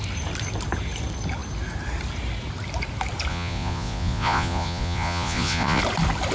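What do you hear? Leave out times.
Water lapping and sloshing lightly in a small inflatable paddling pool as a child moves about in it.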